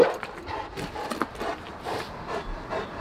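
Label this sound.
dog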